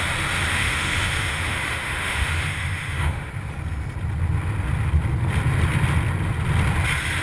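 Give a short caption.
Airflow of a paraglider in flight buffeting the camera's microphone: a steady low rumble with hiss.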